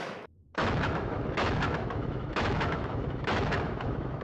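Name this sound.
rifle gunfire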